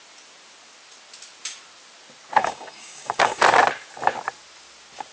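A quick cluster of sharp knocks and rattles from tools being handled on a plywood subfloor, starting about two and a half seconds in and lasting about two seconds, with one faint click after.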